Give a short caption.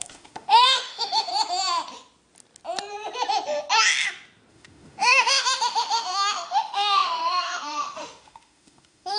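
A baby belly-laughing in about six separate bouts of rapid, high-pitched laughter.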